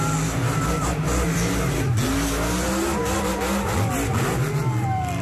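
Monster truck engines revving on a dirt track, pitch rising and falling as the trucks accelerate and ease off.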